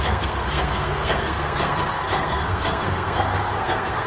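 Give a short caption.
An original Heinrici hot air (Stirling) engine from about 1910, running on a small methylated-spirit burner. Its moving parts make a steady, rapid, even ticking over a low hum.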